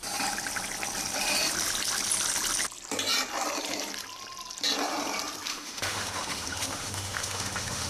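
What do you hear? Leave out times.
Metal spoon stirring and scraping in a steel cooking pot, with scattered clanks of utensils and a steel lid.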